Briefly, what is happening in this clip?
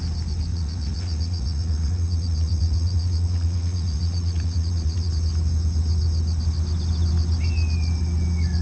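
Insects trilling steadily in a high, fast-pulsing drone over a steady low hum.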